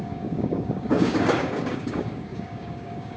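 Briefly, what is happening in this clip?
Road traffic going by in irregular swells, with a steady high-pitched hum underneath.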